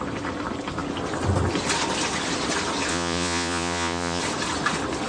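Bubbling and crackling from a pan of tomato sauce with red mullets cooking on high heat and a pot of pasta water at the boil, getting louder about one and a half seconds in.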